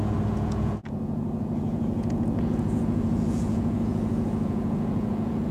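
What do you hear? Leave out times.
Steady engine and tyre drone heard inside a vehicle's cabin while driving at highway speed.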